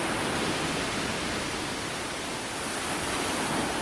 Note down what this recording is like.
Waves, at the beach, Zoom H2n MS+ XY